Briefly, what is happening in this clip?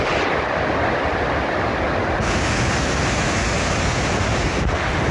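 Storm wind blowing through trees and buffeting the microphone, a steady rushing noise.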